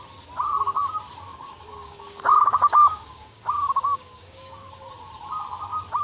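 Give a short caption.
Zebra dove cooing.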